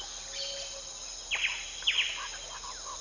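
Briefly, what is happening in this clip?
Tropical rainforest ambience.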